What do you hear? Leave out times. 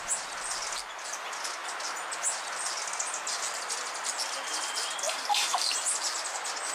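Wild birds chirping and calling over a steady hiss.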